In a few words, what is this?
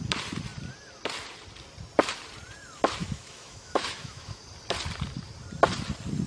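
knocks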